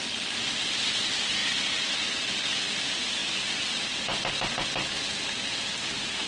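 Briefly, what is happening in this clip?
A knife blade clinking against a ceramic plate while cutting cake.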